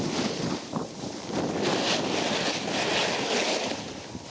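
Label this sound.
wind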